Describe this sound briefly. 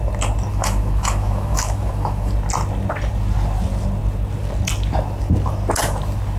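Close-miked chewing of wheat fufu, oha soup and fish: wet smacking and many sharp lip and mouth clicks, a few of them much louder than the rest.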